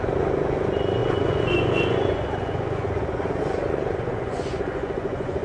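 Motorcycle engine running steadily on the move, with road and wind noise; its note turns into a fine, even pulsing about halfway through. A short high-pitched beep sounds about a second in.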